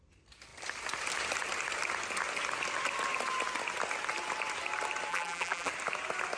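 Audience applause that breaks out about half a second in, jumping quickly to full, steady clapping.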